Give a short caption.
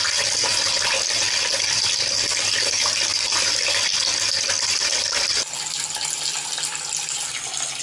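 Water pouring and splashing in a small tabletop cement fountain: thin streams fall from the spouts into a tray and down into the pebble basin, over a steady low hum from its mini pump.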